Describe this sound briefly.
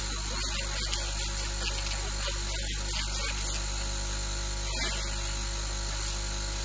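Steady electrical hum with a stack of even overtones and a light hiss, holding one level throughout.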